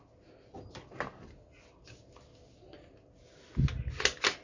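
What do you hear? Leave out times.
Light plastic clicks and rattles of a plastic toy pistol being handled.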